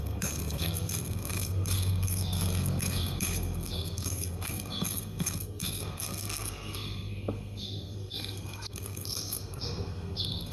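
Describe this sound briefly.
A fork mashing tofu against a ceramic plate: many small clinks and scrapes of metal on china over a steady low hum.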